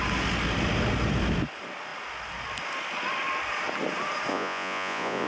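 Cessna 208 Caravan floatplane's PT6A turboprop at takeoff power, heard from a distance as a steady hiss with a faint whine, as the plane runs away across the water on its floats. Heavy wind rumble on the microphone cuts off suddenly about a second in.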